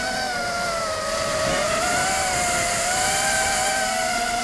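A 250-size FPV racing quadcopter's brushless motors and propellers whining, heard from the onboard camera. The pitch wavers with the throttle, dipping a little before the middle and climbing again, over a steady rush of wind noise.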